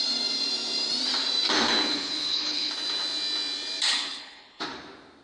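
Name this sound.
stair climber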